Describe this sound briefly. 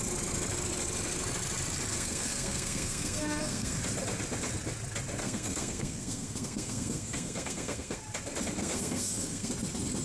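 Passenger train passing close by.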